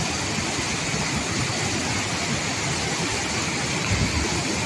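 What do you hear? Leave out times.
Waterfall pouring into a plunge pool: a steady, unbroken rush of falling water.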